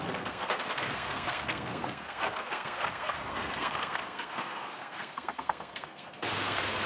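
Avalanche wooden roller coaster train rattling and rumbling over the wooden track with many sharp clacks, easing off as it heads into the station shed. About six and a half seconds in it cuts suddenly to a steady rush of falling water from a waterfall.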